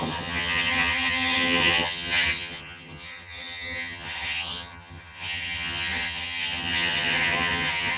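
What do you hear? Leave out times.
Gas two-stroke engines of large-scale RC cars revving up and down over and over as they are driven, the pitch rising and falling with each burst of throttle.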